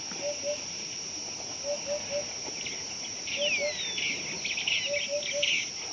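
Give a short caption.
Birds chirping and twittering in bursts.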